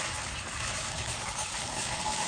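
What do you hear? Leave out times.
Metal shopping cart rolling down a cracked asphalt hill, its wheels and wire basket rattling and clattering steadily.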